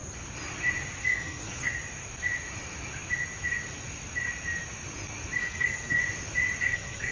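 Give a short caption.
Tropical forest ambience: a steady high-pitched insect drone, with two long runs of quick, evenly repeated chirps.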